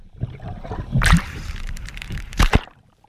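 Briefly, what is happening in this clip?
Underwater sound picked up through a diving camera's housing.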